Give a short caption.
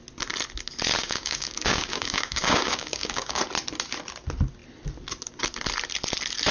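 Foil baseball card pack wrappers being torn open and crumpled by hand.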